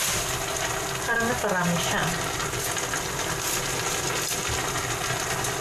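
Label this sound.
plastic wrapper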